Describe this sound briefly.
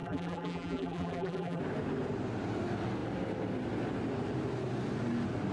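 A pack of IMCA dirt-track race cars with their engines running hard together, a continuous loud din. The pitch rises and falls as the cars get on and off the throttle around the oval.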